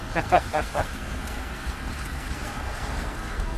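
A steady low outdoor rumble with a few short, distant voice-like calls about half a second in.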